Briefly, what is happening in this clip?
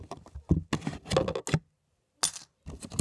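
Handling noise from a homemade cardboard shoebox vending machine: irregular knocks, taps and rattles as the box is worked by hand.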